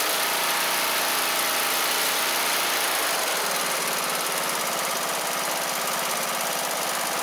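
A lawn tractor's freshly swapped-in Briggs & Stratton 19.5 hp engine running steadily, its pitch shifting slightly about three and a half seconds in.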